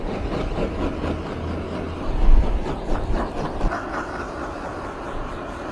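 Handheld butane torch flame hissing steadily as it singes raw chicken wings, with a louder low rumble about two seconds in.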